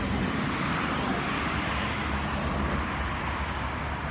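Steady road traffic: cars passing with a hiss of tyres and engine noise, over a low rumble of wind on the microphone.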